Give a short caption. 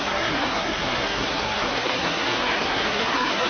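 River water rushing over flat rock ledges and small cascades, heard close to the water: a steady, full rush of water.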